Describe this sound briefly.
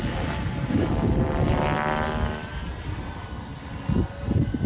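Align T-Rex 550 electric radio-controlled helicopter in flight.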